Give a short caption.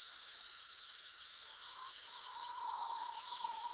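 Chorus of insects in a summer forest: one steady, high-pitched drone that doesn't let up, with a few faint clicks and rustles around it.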